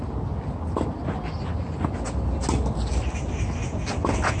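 Tennis rally: a racket strikes the ball three times, about a second and a half apart, the middle strike the loudest, over a low steady rumble.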